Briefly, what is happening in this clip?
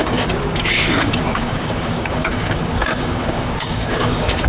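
Scattered sharp clicks and small rattles of plastic wiring connectors being handled and plugged back in on a golf cart's fuse and harness area.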